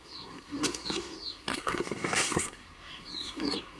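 Baby chicks peeping: short, high chirps that fall in pitch, coming every so often. A couple of sharp knocks about halfway through are the loudest sounds.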